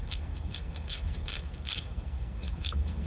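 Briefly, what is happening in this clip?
Close, crisp scratching of a small plastic bristle edge brush raked over the scalp between braids to loosen dandruff flakes, in short irregular strokes.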